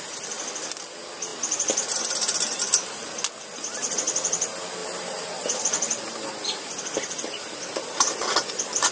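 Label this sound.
insects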